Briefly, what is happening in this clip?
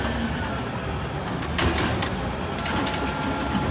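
Distant city garbage truck's diesel engine running steadily.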